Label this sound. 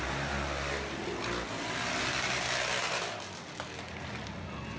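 motorcycle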